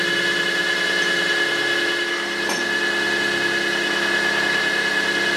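Deckel G1L engraving machine's spindle running with an end mill taking a roughing cut along the shank of a lathe toolholder: a steady whine of several tones, with a single tick about two and a half seconds in.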